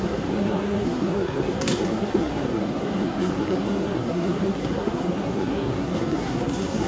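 Room tone: a steady low hum with a few faint clicks, one about one and a half seconds in.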